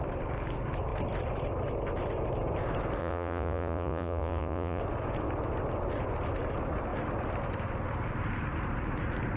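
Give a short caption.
Car driving in the rain on a wet road: a steady low rumble with a continuous hiss, and many small ticks scattered throughout.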